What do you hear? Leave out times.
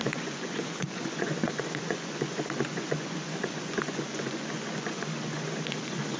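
Rain falling on a bass boat and rain gear: a steady hiss with many scattered, sharp drop ticks.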